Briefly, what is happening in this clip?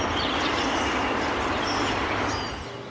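Outdoor ambience.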